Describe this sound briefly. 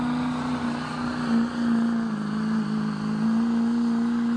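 Pulling tractor engines running at high, steady revs under heavy load as they drag a weight-transfer sled.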